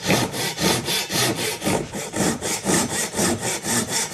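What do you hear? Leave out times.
Japanese pull saw crosscutting a square length of wood, rasping in quick, even strokes.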